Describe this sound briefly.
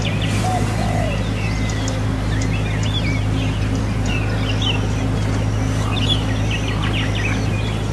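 Background birdsong: many short chirps and call notes from small birds, over a steady low hum.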